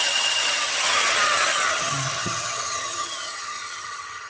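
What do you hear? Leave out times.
Vacuum cleaner motor powered up from the bench supply.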